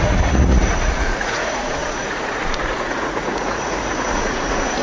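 BYD battery-electric single-deck bus passing close and pulling away. A low rumble is loudest in the first second as it goes by, then settles into steady road noise with a faint high whine.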